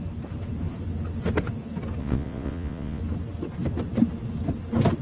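Steady low buzzing hum under scattered clinks and knocks of hand tools against the stripped-out dashboard frame, with a sharp knock near the end the loudest.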